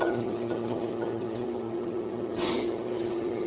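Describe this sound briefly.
Electric potter's wheel humming steadily as wet clay is thrown on it, with soft wet rubbing and squelching of hands on the spinning clay.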